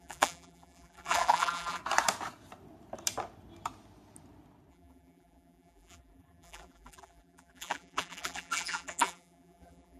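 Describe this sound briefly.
Cardboard display box and plastic tray being handled and opened: scattered clicks, taps and scrapes of card and plastic.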